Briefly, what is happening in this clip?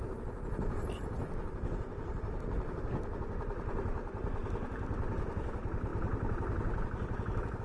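Royal Enfield single-cylinder motorcycle engine running steadily on the move, its low, rapid beat mixed with heavy wind rush over a helmet-mounted camera microphone.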